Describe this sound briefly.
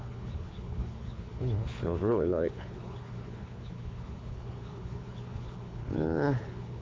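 Honey bees buzzing around an open hive: a faint, steady hum.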